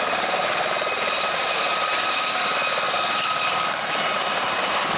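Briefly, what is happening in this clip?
Aérospatiale SA 342 Gazelle helicopter lifting off, hovering low and making a close low pass: a steady high turbine whine over the rotor's dense wash, with its Fenestron ducted tail rotor.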